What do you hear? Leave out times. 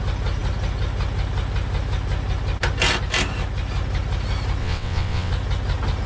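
Old Massey Ferguson backhoe's engine running steadily.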